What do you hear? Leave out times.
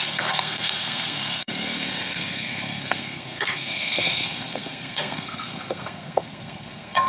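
Stir-frying in a wok: a steady frying sizzle with the scrapes and clicks of a metal ladle stirring leafy greens.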